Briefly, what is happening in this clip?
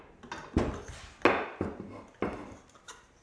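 Rubber mallet striking a brass sleeve to drive a new ball bearing onto the rotor shaft of a Dayton 2 hp electric motor.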